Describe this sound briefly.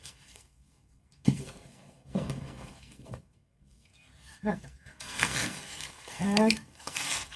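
Irregular rustling and tearing as gloved hands work a variegated star jasmine loose from its pot, roots and potting soil pulling apart, with a few murmured words.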